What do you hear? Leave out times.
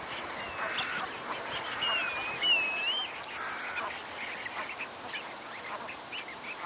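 Coastal birds calling: a busy chatter of short calls with several clear, wavering whistles.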